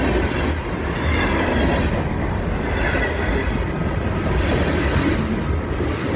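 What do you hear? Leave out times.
Freight cars of a Huron & Eastern train rolling past close by, their wheels clicking steadily over the rail joints, with occasional faint wheel squeals.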